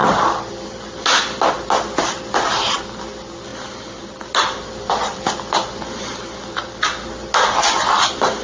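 Metal spoon spreading thick chocolate mousse filling in a round metal cake pan: irregular light clicks and short scrapes as the spoon taps and drags against the filling and the pan.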